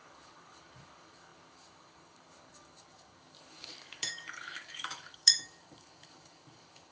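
Glass dropper clinking against a small glass ink bottle as it is put back in and the cap is closed: a few light clinks and taps a little past the middle, the sharpest one near five and a half seconds in, after a stretch of faint room tone.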